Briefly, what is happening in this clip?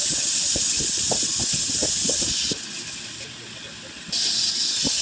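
Grinding wheel hissing steadily against the helical lobes of a screw air compressor rotor as it turns in the grinding machine, with scattered light knocks.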